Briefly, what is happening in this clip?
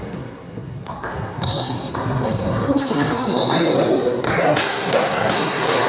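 Table tennis played in a sports hall: the ball clicking off bats and table in rallies, with indistinct voices in the background.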